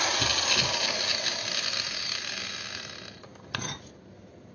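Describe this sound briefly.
Angle grinder grinding metal.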